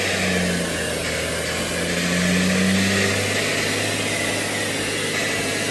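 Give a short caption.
Compound-turbo 5.9 Cummins diesel in the pickup idling on the chassis dyno.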